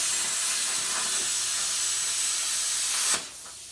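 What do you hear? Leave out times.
Plasma cutter cutting through the steel of a car frame's X-crossmember: three long stretches of loud, steady hissing, with a quieter hiss between cuts.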